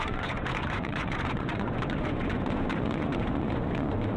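Loud, steady cabin roar of an Airbus A340-300 on its landing roll: the four CFM56 turbofans and the wheels on the runway. A rapid clatter runs through the first couple of seconds.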